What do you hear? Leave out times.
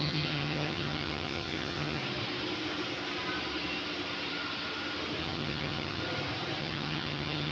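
Steady background noise, an even hum and hiss.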